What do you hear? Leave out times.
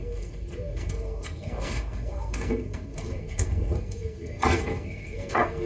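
A knife cutting through a smoked beef short rib on a wooden cutting board: scattered taps and clicks of the blade on the board.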